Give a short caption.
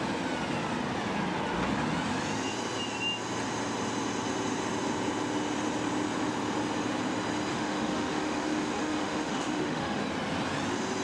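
Cummins L10 diesel engine of an early-1990s WhiteGMC WXLL manual side-load garbage truck running loud and steady, its pitch sliding down and back up a few times as the hydraulic packer cycles yard waste out of the hopper.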